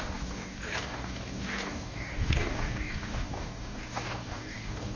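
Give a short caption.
Shallow river water swishing around a wader's legs over a steady outdoor rush, with a couple of faint knocks.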